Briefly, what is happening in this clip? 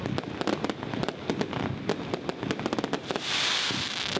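Fireworks finale: a continuous barrage of rapid bangs and crackling.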